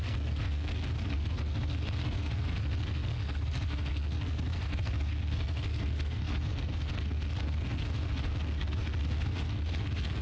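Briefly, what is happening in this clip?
Drag car's engine idling loud and steady, heard from inside the cockpit, with no revving.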